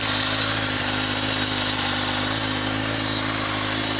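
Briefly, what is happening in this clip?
Kawasaki ZZR1200's inline-four engine idling steadily through a Muzzy single-can aftermarket exhaust.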